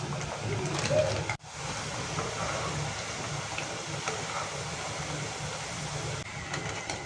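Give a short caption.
Thattai frying gently in hot oil in a kadai: a faint, steady sizzle with small crackles, the bubbling having died down as the crackers finish cooking. A few light knocks of a slotted spatula in the pan.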